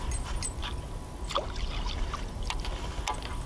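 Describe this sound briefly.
Kayak fishing sounds: a steady low rumble with small noises of the boat and baitcasting tackle.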